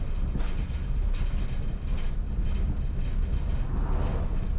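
2002 MCI D4500 coach conversion's diesel engine and tyres running at road speed, a steady low rumble with frequent rattling clicks from the body.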